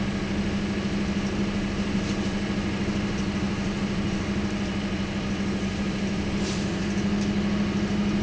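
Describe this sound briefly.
Isuzu Cubic bus's V8 diesel engine running steadily with an even low drone, heard from inside the bus.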